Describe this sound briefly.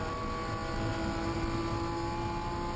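BMW E46 M3 race car's straight-six engine, heard from inside the stripped cabin, pulling hard on track.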